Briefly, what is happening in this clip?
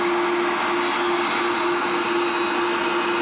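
FedEx McDonnell Douglas MD-11 trijet's jet engines running at taxi power as it moves past.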